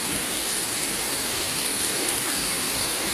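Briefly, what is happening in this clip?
Water pouring steadily from an inflow pipe into a fish-farm tank: a continuous splashing rush with no breaks.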